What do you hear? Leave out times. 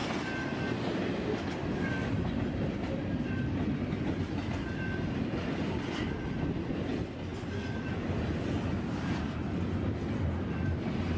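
Double-stack intermodal container well cars rolling steadily past close by, their steel wheels running and clicking on the rails, with wind rumbling on the microphone.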